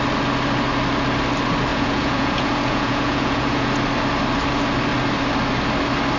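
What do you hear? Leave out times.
Steady electrical or mechanical hum with hiss, unchanging throughout, with a few faint ticks.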